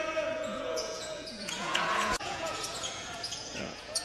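Live college basketball game sound in a gym: the ball bouncing on the hardwood court and sneakers squeaking, with voices in the background.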